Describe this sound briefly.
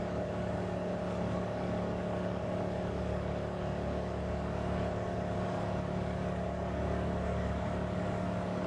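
Bucket truck's engine running steadily at a constant speed, powering the raised aerial boom.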